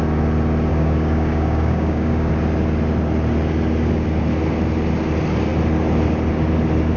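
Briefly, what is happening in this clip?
Piper PA-28-181's four-cylinder Lycoming engine and propeller at full takeoff power, heard from inside the cockpit: a loud, steady engine note that holds level through the takeoff roll and lift-off.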